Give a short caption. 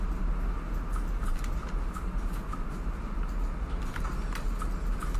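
Scattered small clicks and taps of a computer mouse and keyboard, irregular, over a steady low hum.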